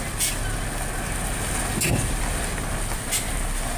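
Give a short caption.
Heavy diesel container truck running at low speed as it passes.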